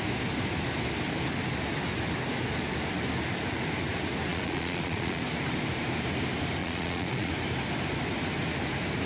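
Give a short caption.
Steady rush of water from a waterfall and rocky rapids.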